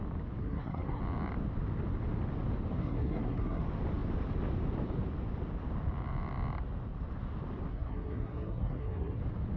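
Strong wind rushing over the microphone, as in the airflow of a paraglider flight: a steady, loud, low rumble. Twice a higher hiss rises over it, from about half a second to a second in and again briefly around six seconds in.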